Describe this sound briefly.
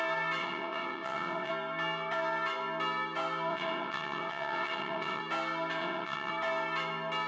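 Peal of three swinging church bells tuned to e', a' and d-flat'' (Feniks Žalec 2003, Feralit Žalec 1970 and Kvirin Lebiš 1948), rung by electric swing motors. The clappers strike over and over in a steady, overlapping pattern above a deep, continuous hum from the largest bell.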